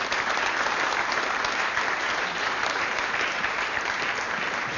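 Audience applauding steadily in an auditorium.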